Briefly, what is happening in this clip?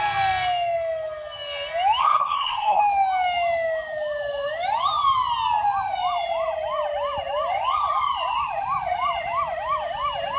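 Fire engine sirens.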